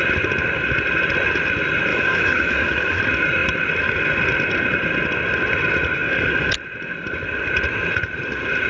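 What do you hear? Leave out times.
Three-rail O gauge model train running along the track: a steady high motor-and-gear whine over the continuous rumble of wheels on metal rails.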